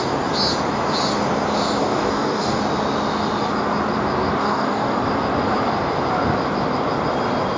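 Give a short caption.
Steady outdoor hiss and rumble.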